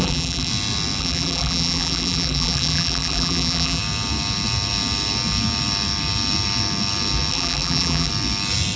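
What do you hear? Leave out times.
Permanent makeup pen machine buzzing steadily and faintly as its needle works along the upper lash line, opening the skin for an eyeliner tattoo.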